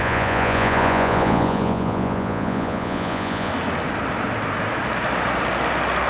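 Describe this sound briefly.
Volvo crawler excavator's diesel engine running steadily under load.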